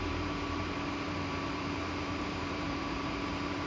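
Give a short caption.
A pot of thickened milk simmering on a gas stove: a steady hiss with a low hum.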